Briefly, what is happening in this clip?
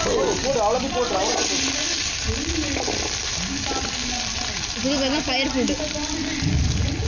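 Freshwater mussels going into a pan of very hot oil.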